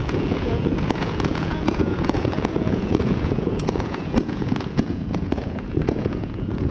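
Fireworks going off all around: a dense, continuous crackle of many sharp pops and bangs with no pause, aerial bursts and firecrackers overlapping.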